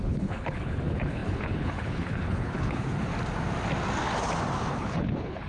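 Wind buffeting the microphone of a bike-mounted action camera while riding, over a steady rumble of tyres on tarmac. A few light clicks, and a louder knock near the end.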